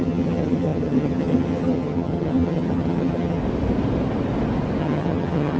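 Steady rushing noise of small ocean waves breaking on the beach, with wind on the microphone.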